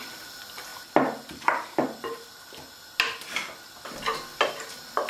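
Wooden spoon stirring seasoned raw turkey wings in a glass bowl: irregular knocks and scrapes of the spoon against the glass, roughly two a second, starting about half a second in.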